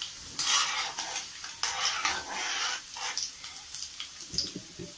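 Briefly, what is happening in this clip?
Garlic cloves and chana dal frying in hot oil in a metal kadai, stirred with a perforated metal skimmer ladle that scrapes the pan.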